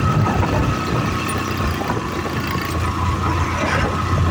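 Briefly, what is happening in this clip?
Steady running drone of a moving vehicle's engine with road and wind noise while riding along a road.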